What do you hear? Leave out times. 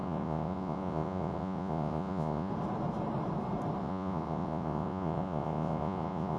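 Steady cabin roar of a Boeing 777 in flight, heard from a window seat beside the jet engine: engine and airflow noise with a faint steady whine.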